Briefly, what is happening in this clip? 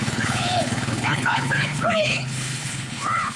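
ATV engine running steadily throughout.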